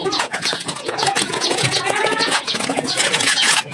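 Steel trowels scraping and tapping on bricks and wet mortar in quick, irregular strokes, with a bird calling briefly a couple of times.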